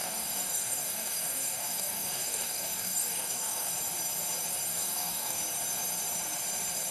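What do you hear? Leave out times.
Station platform departure bell.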